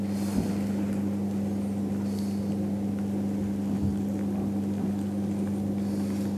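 Steady low electrical hum, a deep tone with a stronger one an octave above. Faint knocks come about half a second in and again about four seconds in.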